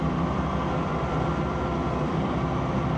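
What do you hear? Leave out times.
Massey Ferguson 2760E compact tractor's diesel engine running steadily while driving a RhinoAG FA713 7-foot rear finish mower through the PTO, a loud continuous drone with a steady whine above it.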